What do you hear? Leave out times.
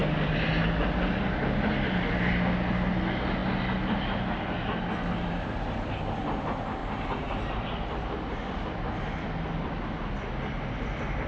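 Steam locomotive 7029 Clun Castle, a Great Western four-cylinder Castle class 4-6-0, working a passenger train away, with the rumble of the engine and rolling coaches fading steadily as the train recedes.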